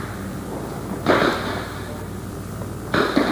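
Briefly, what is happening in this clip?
Smallbore .22 rimfire target rifles firing along a 50 m prone firing line.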